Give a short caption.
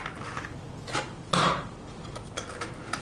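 Irregular knocks, clicks and rustles of plastic coolant jugs and a plastic bucket being handled.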